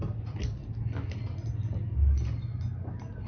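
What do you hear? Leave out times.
Eating by hand from a steel plate: scattered soft clicks and scrapes of fingers and a spoon on the steel plate and a glass bowl, with chewing, and a few sharper clinks. A low steady hum runs underneath.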